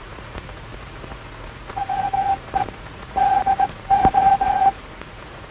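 Morse code sent as a single steady beeping tone, spelling out the words 'WE DO' (di-dah-dah, dit, dah-di-dit, dah-dah-dah) in short dots and longer dashes. The keying runs from about one and a half seconds in to about four and a half seconds in.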